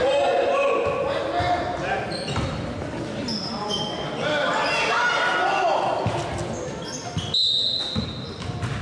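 Basketball bouncing on a hardwood gym floor during a youth game, with shouting voices echoing in the large hall.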